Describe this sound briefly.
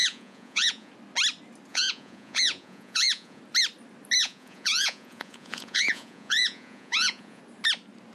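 A pet green parrot calling from its cage.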